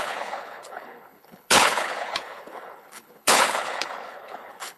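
Ekol Firat Compact traumatic pistol firing slow, aimed shots: one right at the start and two more about 1.8 seconds apart. Each sharp crack is followed by a long echo that fades away over the open field.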